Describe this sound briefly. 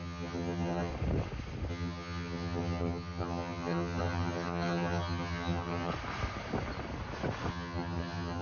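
Heavy machinery working gravel: a dump truck unloading its load and a small crawler bulldozer's diesel engine running as it pushes and spreads the gravel, swelling louder several times, with wind on the microphone.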